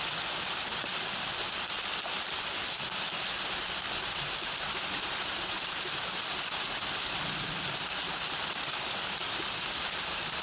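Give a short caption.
Steady rain falling, with the odd louder drop clicking through it.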